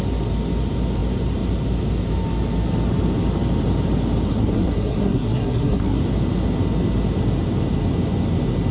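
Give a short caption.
Airliner engine and airflow rumble heard from inside the passenger cabin, loud and steady, with a faint thin whine above it.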